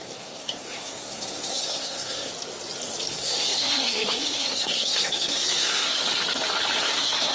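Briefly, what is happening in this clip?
Marinated tofu sizzling in hot oil in a wok as pieces are dropped in. The sizzle builds louder as more go in.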